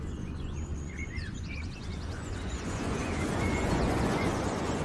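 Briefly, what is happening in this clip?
Nature ambience.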